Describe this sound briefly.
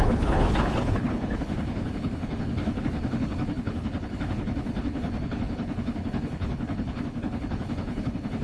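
Sound-fitted model steam locomotives running past on a model railway: steady steam-engine running sound mixed with the wheels running on the track.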